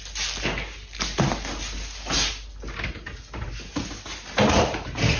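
Kitchen cupboard door being opened and closed while packaged groceries are handled, with rustling and a few knocks. The loudest thump comes near the end.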